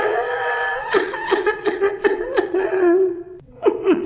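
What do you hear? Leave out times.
A high-pitched voice making drawn-out cries that waver in pitch.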